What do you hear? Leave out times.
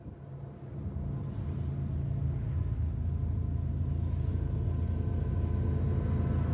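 Diesel-electric freight locomotives approaching at track speed.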